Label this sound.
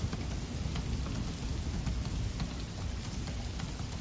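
rain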